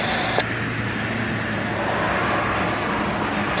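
Steady drone of a Cessna 172's piston engine and propeller heard inside the cabin, with airflow noise. A radio hiss cuts off with a click just after the start.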